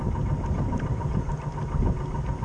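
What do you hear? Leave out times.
Onboard sound of a model boat under way: a steady low rumble from its drive and the water at the hull.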